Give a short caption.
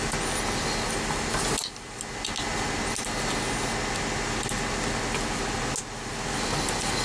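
Irregular light clicks and small rattles of hands handling small parts and wires on a charger's circuit board, coming in short clusters.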